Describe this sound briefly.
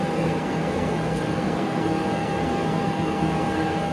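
Steady background hum and airy hiss of the Boeing 737 MAX flight deck's ventilation and equipment cooling running on the ground, with a constant high tone through it.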